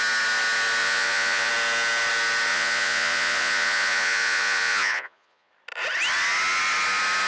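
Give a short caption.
Brushless electric motor and propeller of a fixed-wing FPV plane running with a steady, high-pitched buzzing whine, heard up close from on board.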